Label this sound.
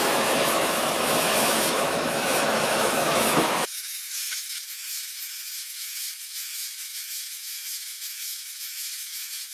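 gas torch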